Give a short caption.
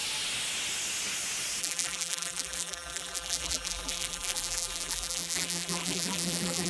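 BR Standard 4MT 2-6-4 tank locomotive No. 80072 working hard at close range: a loud steam hiss over rapid exhaust beats.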